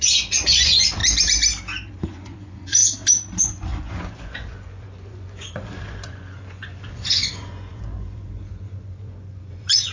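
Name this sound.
lovebird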